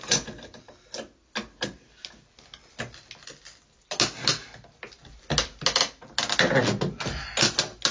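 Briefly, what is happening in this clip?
Tongue-and-groove pliers gripping and twisting an old washing-machine supply fitting off a copper pipe: repeated sharp metal clicks and knocks.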